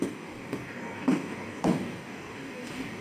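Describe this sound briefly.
Boots striking a wet concrete parade ground during foot drill.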